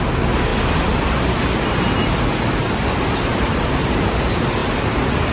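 Steady low rumble and hum of the Roosevelt Island Tramway's aerial cabin in motion, heard from inside the car.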